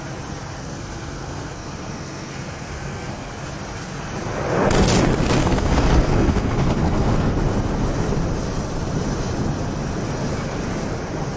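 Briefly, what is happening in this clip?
A large explosion.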